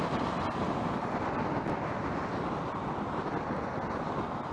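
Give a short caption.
A motorcycle riding at speed in traffic.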